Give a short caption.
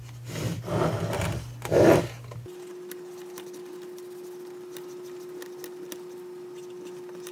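Handling noise from a car stereo chassis being turned and worked on by hand.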